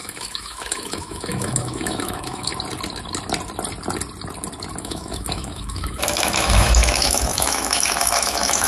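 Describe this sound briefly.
Water running out of an undone radiator valve into a plastic drip tray and collapsible bucket as the heating system is drained.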